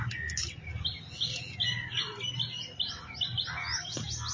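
Small birds chirping: a run of short, repeated high notes, about four a second, quickening near the end.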